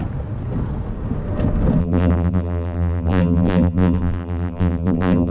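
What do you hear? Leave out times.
Wind buffeting a helmet-mounted action camera's microphone, with road rumble from a ride on an electric scooter. Irregular knocks and rattles break through.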